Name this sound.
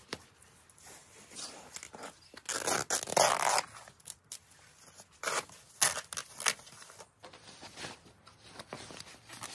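pressure washer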